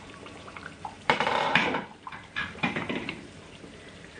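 Pot-and-utensil clatter as a pot of oily tomato sauce is uncovered and stirred with a spoon: a loud clatter about a second in and a few sharp knocks a second later, over the faint sputter of the sauce bubbling.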